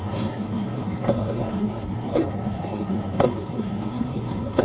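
Stuffed green chillies being set down one at a time in an oiled nonstick frying pan: a few soft taps about a second apart over a low steady background.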